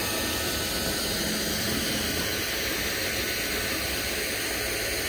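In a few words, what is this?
electric motor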